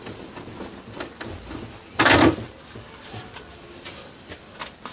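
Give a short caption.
Irregular clicks and knocks of hands and a yellow-handled tool working around the motherboard and cables inside an open desktop PC case.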